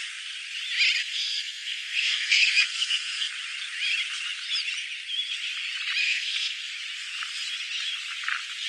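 Nesting colony of sooty terns and brown noddies calling: a dense, unbroken chorus of many overlapping short cries, louder clusters a second or two in and around two and a half seconds in. The recording sounds thin, with the low end filtered away.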